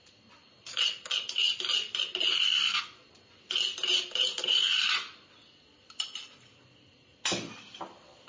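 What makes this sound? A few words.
spoon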